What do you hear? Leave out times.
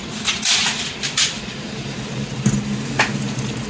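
Water at a rolling boil in a stovetop water-bath canner, with a handful of sharp clicks and taps as a filled glass canning jar in a jar lifter is moved and lowered in among the other jars. A steady low hum runs underneath.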